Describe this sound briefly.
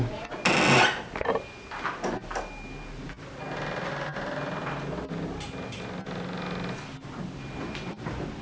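A wooden interior door with a metal lever handle being opened.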